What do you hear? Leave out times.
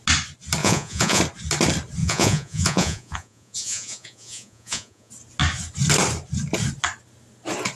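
Rolling pin rolling biscuit dough flat on a floured plastic cutting mat, in runs of repeated strokes, with scattered knocks and clatters as the pin and other utensils are handled and set down on the counter.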